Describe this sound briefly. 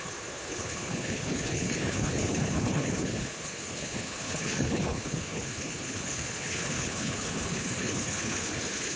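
Airliner jet-turbine noise: a steady high whine over a loud rushing hiss, with an uneven low rumble that swells and fades.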